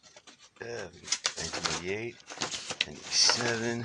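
A low man's voice humming or murmuring without clear words, in two stretches, with the rustle and clicks of binder pages in plastic sleeves being turned.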